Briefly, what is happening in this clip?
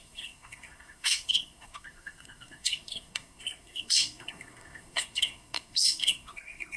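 Budgerigar chirping and chattering.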